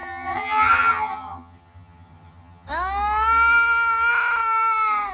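A tabby cat giving two long, drawn-out meows. The first trails off in the opening second or two, and the second starts about two and a half seconds in and lasts some two and a half seconds.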